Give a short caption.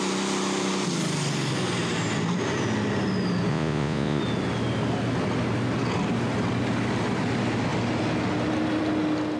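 John Deere pulling tractor engine at full power dragging a weight-transfer sled, its note wavering under load.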